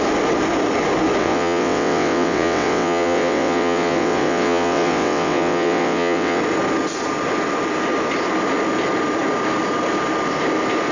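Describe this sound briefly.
R32 subway car running through a tunnel, heard from inside the front car: a steady rumble of wheels on rail with a constant high whine.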